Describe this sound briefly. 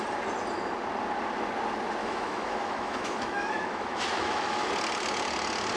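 Plasser & Theurer 08-32U multiple tie tamper working, tamping ballast.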